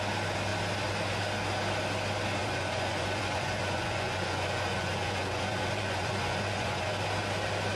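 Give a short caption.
Numatic Henry vacuum cleaner running steadily, a constant motor hum and rushing air hiss.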